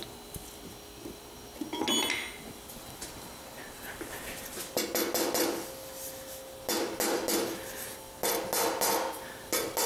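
Hammer blows on a steel tool seated in the notches of a vintage bicycle's bottom-bracket lock ring, metal on metal, to break the stuck ring free. The sharp, ringing strikes come in quick clusters, starting about four and a half seconds in and repeating every second or two.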